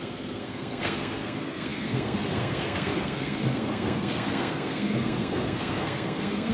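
A 3–6 mm wire mesh welding machine running, steady mechanical noise with a sharp knock about half a second in.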